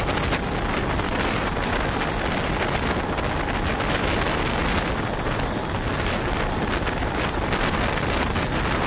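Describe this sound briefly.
Moving Mumbai suburban electric local train running along the track, its rumble mixed with strong wind buffeting the microphone held outside the coach.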